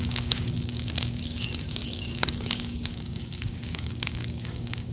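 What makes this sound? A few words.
brush fire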